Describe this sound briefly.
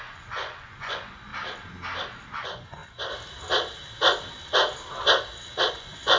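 Model steam locomotive sound.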